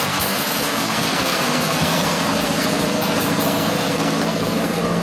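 Piper Super Cub bush plane's engine running at a steady note, with a steady rushing hiss over it.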